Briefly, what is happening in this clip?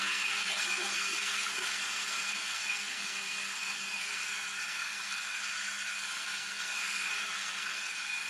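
Countertop blender running steadily, blending milk, ice and coffee beans into a frappuccino.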